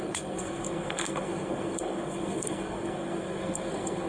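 Plastic building bricks snapping together: one sharp click about a third of a second in, then a few fainter clicks and taps as pieces are handled, over a steady low hum.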